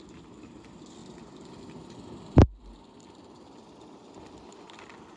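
Accucraft Sabrina 16 mm scale live steam locomotive running through snow, heard faintly as a steady low rush of noise. One sharp, loud click about halfway through.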